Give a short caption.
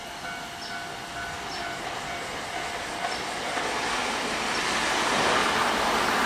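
Hankyu electric train running through a station at speed without stopping.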